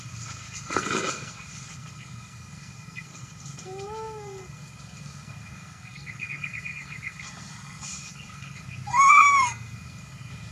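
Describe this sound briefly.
Animal calls over a steady low hum.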